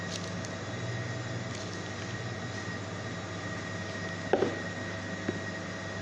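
Steady hum of running machinery with a few fixed tones. A short knock comes about four and a half seconds in, and a lighter click about a second later.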